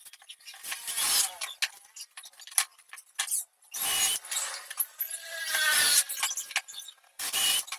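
Cordless drill running in several short bursts into the edge of a plywood board. Its motor whine rises and falls in pitch with the trigger. The longest burst comes in the middle, with clicks and knocks of the boards being handled in between.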